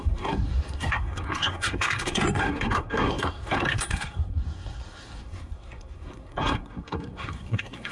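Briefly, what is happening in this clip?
Irregular metallic clinks, taps and rattles of a hand wrench working the Jake brake housing bolts on a Caterpillar 3406 cylinder head.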